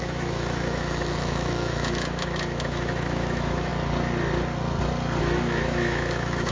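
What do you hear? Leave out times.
Crary BearCat stump grinder's small gas engine running steadily under load while its cutter wheel grinds into a stump, with an irregular crackling of the teeth chewing wood.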